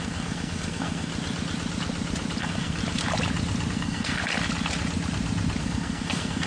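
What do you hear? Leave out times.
Hands digging and scooping in wet rice-field mud and shallow water, giving a few short squelching splashes.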